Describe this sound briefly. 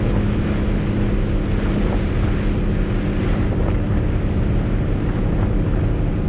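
MAN truck's diesel engine running steadily as the truck drives, over a steady hiss of wet-road and rain noise.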